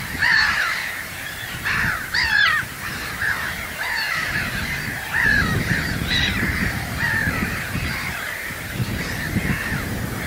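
A faint chorus of birds calling: many short overlapping calls, with a low rumble joining in from about five seconds in.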